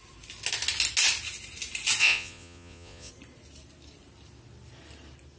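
Metal spoon clicking and scraping against a plate as rice is mixed, with crisp papad crackling as it is broken up. A quick run of sharp clicks, loudest about half a second in and again about one and a half seconds in, then only faint ticks.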